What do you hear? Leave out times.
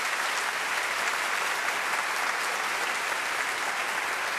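Audience applause.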